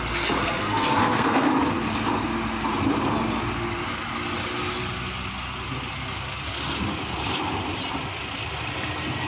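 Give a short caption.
Diesel dump truck running at low speed as it drives past and up a steel ramp into a ferry's vehicle deck, with a few sharp clanks along the way.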